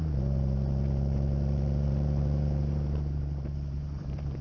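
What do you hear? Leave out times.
Tractor's diesel engine pulling a loaded muck trailer along a road.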